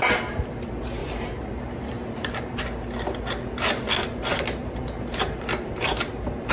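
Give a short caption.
Metal tools and steel suspension parts clinking and knocking irregularly as a coil-spring strut assembly is worked on by hand.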